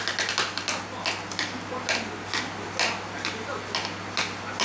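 A series of sharp clicks, quick and uneven for the first second, then about two a second, over a steady low hum.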